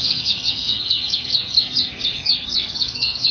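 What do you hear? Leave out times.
White fancy canary singing.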